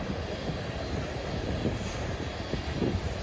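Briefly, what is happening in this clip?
Freight train tank cars rolling past.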